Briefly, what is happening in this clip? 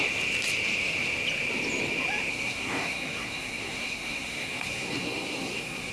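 A steady, high-pitched drone of insects.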